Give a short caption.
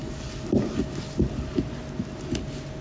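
A metal knife knocking and scraping against a plastic mixing bowl as garri is stirred into blended banana, which thickens into a stiff dough.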